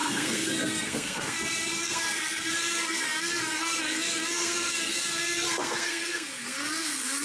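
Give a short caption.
Gas string trimmer running hard while cutting down overgrown weeds and brush, its engine speed rising and falling constantly as the line bogs in the growth and frees again.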